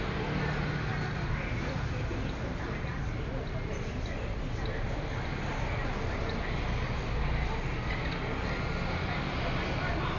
Puxin - Entrance to the market
Noon, the streets of the Corner, traffic noise, Hours markets coming to an end, Tidying up, Sony PCM D50+ Soundman OKM II